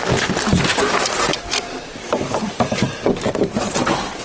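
Irregular clicks and knocks of hard plastic and metal as channel-lock pliers grip and turn the plastic nut of a stock tank heater's fitting against the wall of a plastic stock tank.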